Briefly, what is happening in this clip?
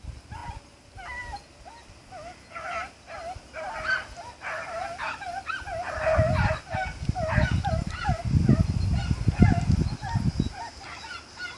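A pack of red and blue tick beagles giving tongue on a hare's trail.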